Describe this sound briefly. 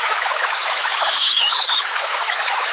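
Steady rush of running water.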